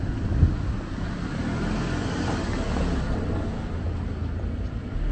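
A car passing on the street, its tyre and engine noise swelling and fading about halfway through, over a low, steady rumble of street noise.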